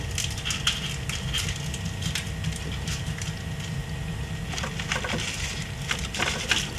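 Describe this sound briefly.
Plastic wrapper of a small cereal-box Pokémon card pack crinkling and tearing as it is opened by hand: a steady run of crackles.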